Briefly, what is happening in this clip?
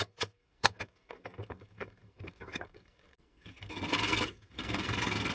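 Sharp clicks and knocks of a small wooden-handled metal part being set and clamped in a steel bench vise.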